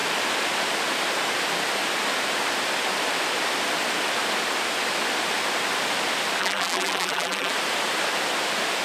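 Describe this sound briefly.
Water pouring over a two-tiered stone waterfall into a pool.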